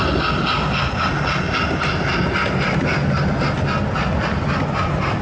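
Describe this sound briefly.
OO gauge model steam locomotive running on the layout, with a steady rhythmic chuffing beat.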